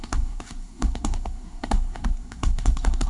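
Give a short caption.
Stylus tapping and clicking against a tablet screen during handwriting: a quick, irregular run of small clicks.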